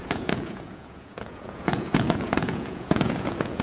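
Aerial fireworks shells bursting in a series of irregular bangs with low rumble. There is a short lull about a second in, then denser clusters of bangs.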